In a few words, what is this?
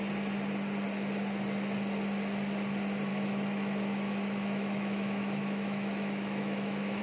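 refrigeration unit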